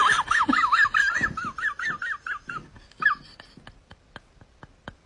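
A cat's threatening growl-yowl that opens with a hiss, its pitch wavering quickly up and down, then trailing off after about three seconds. Faint regular ticks follow, about three a second.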